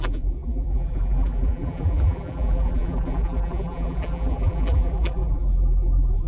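Heater blower fan of a 2015 Seat Ibiza turned up with the dash fan-speed knob: a rushing of air that builds about a second in, holds, then dies away near the end, with a few clicks of the knob. The 1.4 engine idles as a steady low hum underneath.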